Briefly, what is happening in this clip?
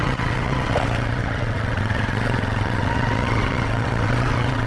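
Honda CRF250L's single-cylinder four-stroke engine running steadily while riding, heard from a camera on the bike itself.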